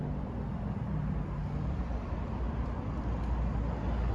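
Street traffic noise, steady throughout, with a nearby vehicle engine running for the first two seconds or so before it fades.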